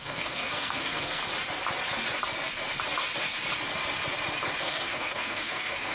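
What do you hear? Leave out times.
One/Size On 'Til Dawn mattifying setting spray hissing in one long continuous mist as it is sprayed onto the face. The hiss is high and airy and swells slightly in small regular waves.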